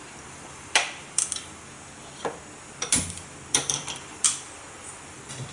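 Stainless steel pot knocking against the gas stove's grate as it is shifted and set down on the burner: several sharp metallic knocks at irregular intervals, the loudest a little past the middle with a brief ring.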